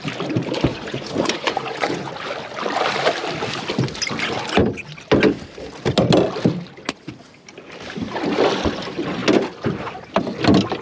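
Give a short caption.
Water washing against a small aluminium fishing boat.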